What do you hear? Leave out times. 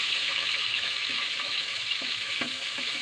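Salted pork belly cubes sizzling steadily in hot oil in a pot, stirred with a wooden spatula that knocks and scrapes lightly against the pot.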